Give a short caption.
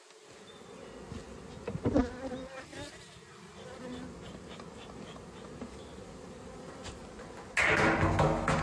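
Honeybees buzzing around a beehive, with a few sharp knocks.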